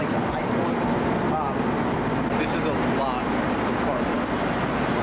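Voices talking, partly indistinct, over a loud, steady hum and rumble of warehouse machinery.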